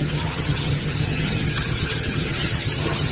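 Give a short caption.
Coated modka (whitebait) fish sizzling steadily as they shallow-fry in oil in a pan.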